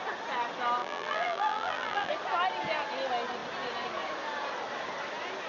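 Young children's voices chattering and calling, high-pitched and without clear words, over a steady background rush of noise; the voices are busiest in the first half and thin out after about three seconds.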